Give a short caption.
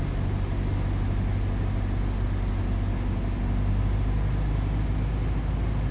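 Single-engine light airplane's piston engine and propeller droning steadily in the cabin, at reduced power for slow flight.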